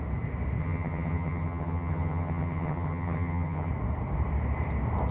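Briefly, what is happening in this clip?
Hokuriku Shinkansen train running at speed, heard inside the passenger cabin: a steady running noise heaviest in the low end, with a faint high steady tone.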